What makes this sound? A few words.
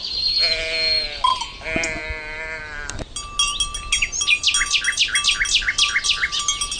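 livestock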